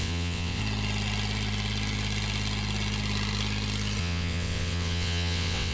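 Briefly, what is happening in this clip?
Diesel tractor engine running steadily at a constant speed.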